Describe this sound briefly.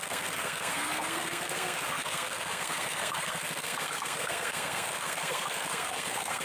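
A shallow, rocky river flowing steadily over and around stones, a constant rush of water. A few brief sharp sounds stand out over it now and then.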